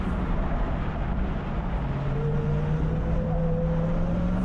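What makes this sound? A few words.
truck engine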